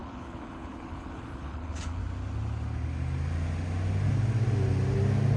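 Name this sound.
garbage truck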